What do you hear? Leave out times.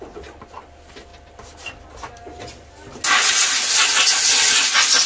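Cloth wiping and rubbing inside a coffee machine's plastic housing, with light rustles and a few small knocks and clicks.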